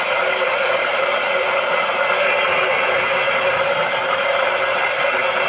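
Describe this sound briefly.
Blade sharpening machine running: its electric motor drives an abrasive grinding wheel along the edge of a long plastic-granulator blade, throwing sparks. The grinding noise is steady throughout, with one steady tone running through it.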